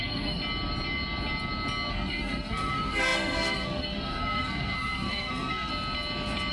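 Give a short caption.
A train led by Union Pacific steam locomotive No. 844 rolls slowly past. It makes a steady low rumble.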